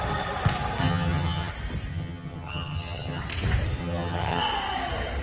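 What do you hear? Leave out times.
Indoor volleyball rally on a hardwood court: the ball is struck and hits with sharp knocks.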